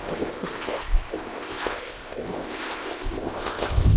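Shallow meltwater lying on river ice sloshing and splashing irregularly under boots as someone walks through it, with low wind rumble on the microphone in the second half.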